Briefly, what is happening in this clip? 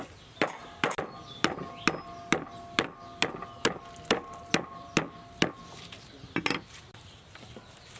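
Cleaver chopping lemongrass stalks on a round wooden chopping board. There are scattered single chops.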